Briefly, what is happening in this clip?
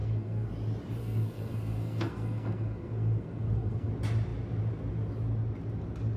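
Raymond Easi R40TT-M electric reach truck lowering its mast and forks.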